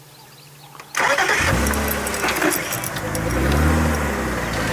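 Open safari vehicle's engine starting just after a second in, then running as the vehicle pulls away, its pitch rising and falling with the throttle.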